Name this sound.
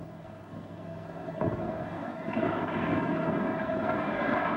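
truck engine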